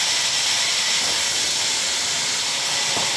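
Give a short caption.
Vertical band saw running and cutting through mango wood, a loud, steady hiss with a few faint knocks.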